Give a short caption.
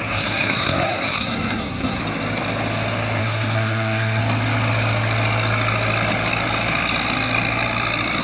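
Backhoe loader's diesel engine running steadily, its low hum growing stronger and weaker a few times as the machine works.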